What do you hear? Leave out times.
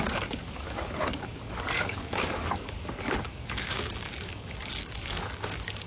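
Rustling and crinkling of cardboard and a plastic bag as a wire-frame light-up decoration is lifted out of a box, with scattered irregular clicks and scrapes.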